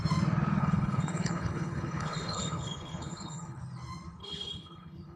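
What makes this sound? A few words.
traffic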